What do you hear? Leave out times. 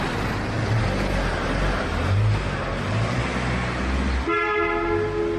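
Road traffic: a motor vehicle passes close by.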